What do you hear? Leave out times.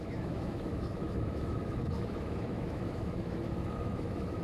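Steady drone of a boat's engine: a continuous low rumble with a faint, even whine above it.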